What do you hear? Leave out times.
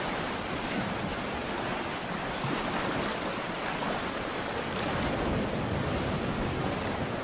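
Ocean surf: waves breaking and washing ashore in a continuous rush, swelling and easing a little in loudness.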